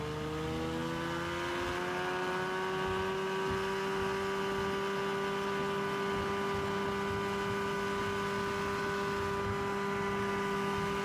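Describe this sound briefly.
1974 Mercury 200, a 20 hp two-cylinder two-stroke outboard motor, accelerating under throttle.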